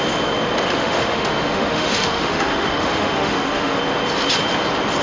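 A carton-forming packaging machine and the factory machinery around it running with a loud, steady mechanical din. A thin steady whine sits over it, and three short hisses come about two and a half seconds apart.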